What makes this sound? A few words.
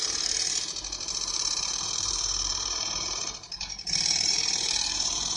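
buzzing noise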